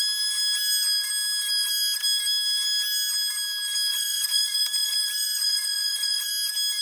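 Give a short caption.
Small DIY CNC router milling wood with a 3 mm router bit: the spindle's steady high-pitched whine.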